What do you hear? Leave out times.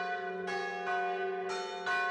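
Church bells tolling a death knell, heard close up inside the belfry: the big bell swings in full peal while the two smaller bells are struck in alternation.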